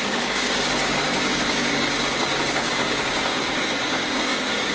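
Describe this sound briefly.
Homemade impact rice huller running: the electric motor and belt-driven impeller give a steady hum under a continuous hiss of rice grains being thrown through the machine. The motor holds its speed under the load of the rice.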